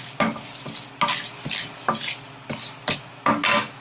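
Chana dal, urad dal, mustard seeds and cumin seeds frying in hot oil in a steel pan and stirred with a wooden spatula, making about a dozen irregular sharp pops and clicks over a faint steady hum. The loudest pops come near the end, and it is the stage at which the mustard seeds begin to crackle.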